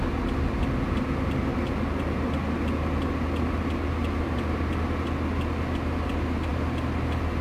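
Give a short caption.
Steady road and engine noise inside a car's cabin at highway speed, a continuous low hum.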